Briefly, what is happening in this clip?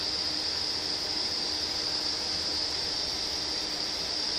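A steady high-pitched hiss runs unbroken, with a faint low hum beneath it.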